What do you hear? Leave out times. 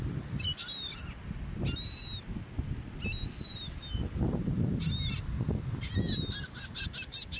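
Gulls calling: scattered short, high calls.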